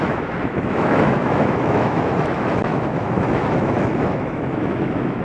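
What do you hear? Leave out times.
Wind rushing over the microphone of a camera mounted on a road bike descending at speed, a steady noise that swells and eases without any engine or voice.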